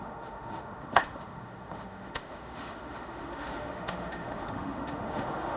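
Metal chopsticks clicking against ceramic side dishes: three sharp clicks, the loudest about half a second in, over low room noise.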